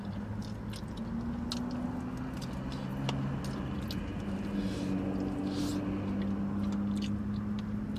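Chewing and biting into a chicken wing: many short wet clicks and smacks, over a low droning hum that changes pitch a few times.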